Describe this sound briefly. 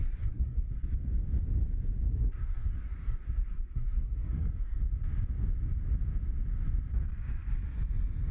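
Wind buffeting the microphone: a heavy low rumble that surges and eases in gusts without letting up.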